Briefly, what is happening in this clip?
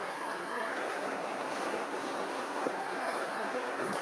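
Steady wash of moving water.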